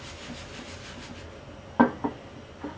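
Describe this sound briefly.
Nonstick frying pan being shifted about on a gas stove's metal grate: a rubbing scrape.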